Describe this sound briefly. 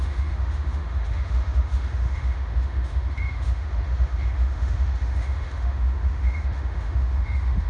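Freight train with diesel locomotives moving through a rail yard.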